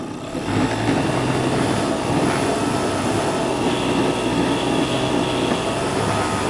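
Juki MO-3616 industrial overlock (serger) sewing machine running at speed as it sews through fabric: a steady, fast mechanical whir that picks up about half a second in and then holds level.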